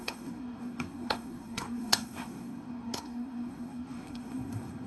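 Metal knife stirring sticky bread dough in a mixing bowl, giving scattered light clicks as it knocks against the bowl's side, about nine in all at irregular intervals. A steady low hum runs underneath.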